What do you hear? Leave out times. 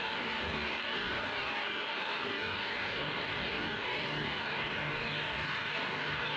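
Industrial vacuum fryer equipment running: a steady hissing machine drone with a faint low hum, unchanging throughout.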